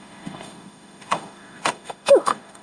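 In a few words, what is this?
plastic spoon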